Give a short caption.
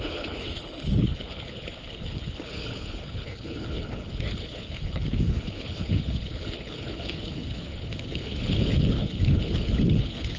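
Wheels of a dog-powered mushing rig rolling over a gravel road.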